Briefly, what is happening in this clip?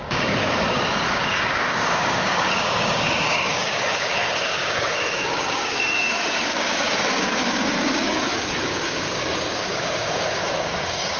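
AV-8B Harrier's Rolls-Royce Pegasus vectored-thrust jet engine running at hover power, a loud steady roar.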